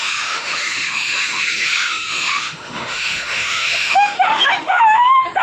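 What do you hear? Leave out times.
Animal calls: a dense chorus of high chirping.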